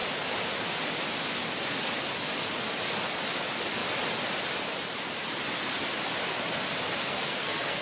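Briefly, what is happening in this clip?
A mountain waterfall's steady rush of falling water, changing slightly in tone a few times.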